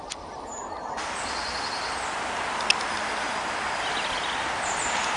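Steady, even rushing outdoor background noise, with faint bird chirps early on and a single sharp click about two and a half seconds in.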